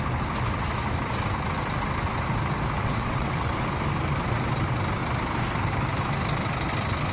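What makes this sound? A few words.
bus engine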